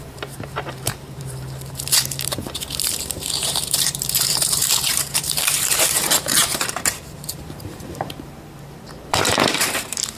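Wrapper of a chocolate surprise egg being crinkled and torn open by hand, with scattered small clicks. A single sharp crack comes about two-thirds of the way through, followed by more crinkling.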